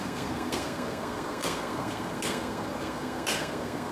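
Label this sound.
juggling balls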